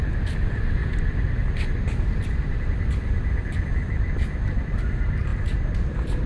中央公園, Kaohsiung City - Walking through the park
Walking through the park, Frogs sound, Tennis sounds
Kaohsiung City, Taiwan, May 2014